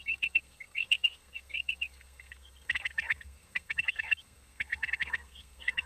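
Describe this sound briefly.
Male quail (batair) calling: short, high, clipped notes repeated in quick runs, with brief pauses between runs.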